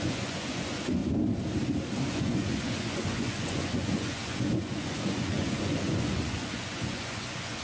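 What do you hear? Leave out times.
Heavy rain pouring down in a thunderstorm, with thunder rumbling underneath.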